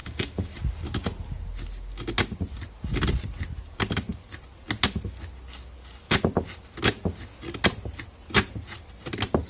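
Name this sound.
knife scraping wood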